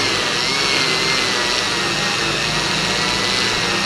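Pro Cut Hero handheld rotary tool running with a felt polishing wheel fitted: a steady high motor whine that sags slightly in pitch.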